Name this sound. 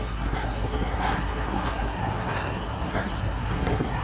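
footsteps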